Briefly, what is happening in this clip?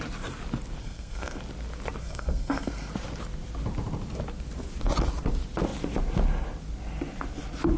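Papers and a book being gathered up and handled at a wooden lectern: rustling, scattered clicks and knocks.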